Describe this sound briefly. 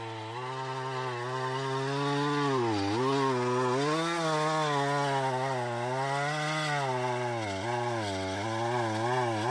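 Two-stroke chainsaw running at high speed under load in a chainsaw mill, ripping a log lengthwise into a slab. Its engine pitch wavers up and down as the cut loads it.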